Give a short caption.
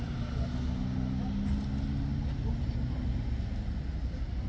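Roadside ambience: a steady low rumble of vehicle engines and passing road traffic.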